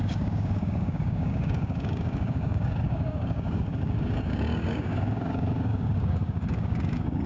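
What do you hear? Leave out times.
ATV engines running close by, a steady low engine drone with faint voices underneath.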